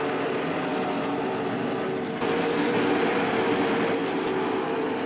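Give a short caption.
Super late model stock cars racing on an oval, their V8 engines running hard in a pack, the pitch rising and falling as they pass.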